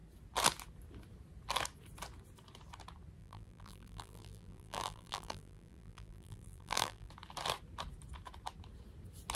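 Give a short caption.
A 5x5x5 Rubik's cube being turned by hand. Its layers rotate in short, irregular bursts of plastic rasping and clicking.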